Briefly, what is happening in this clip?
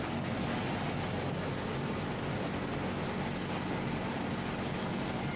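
Electric blower fan of an inflatable bouncy castle running steadily, a constant rushing air noise with a low motor hum under it.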